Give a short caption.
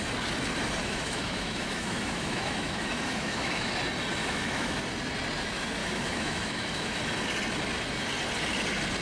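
Freight train of covered hopper cars rolling past at steady speed: a continuous rumble with the wheels clattering over the rails.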